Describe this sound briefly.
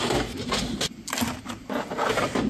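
3D-printed plastic drawers sliding into and out of their plastic drawer cases, with a string of irregular clicks and knocks as they slide and seat.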